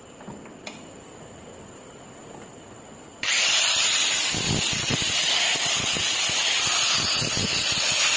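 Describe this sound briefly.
Angle grinder grinding the steel comb blade of a vintage animal hair clipper, a steady hissing grind.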